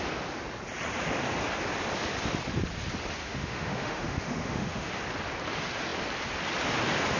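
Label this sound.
ocean waves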